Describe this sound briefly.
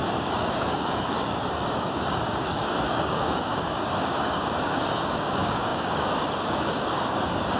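Waterfall pouring into a churning river pool.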